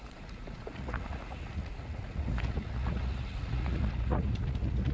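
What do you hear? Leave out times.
Wind noise on the microphone of a camera on a moving mountain bike, mixed with the tyres rolling over the trail.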